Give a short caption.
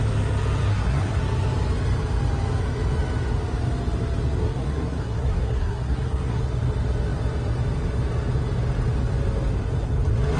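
1988 Porsche 911 Turbo's turbocharged air-cooled flat-six under way, heard from inside the cabin with road noise. The engine note rises and falls with speed.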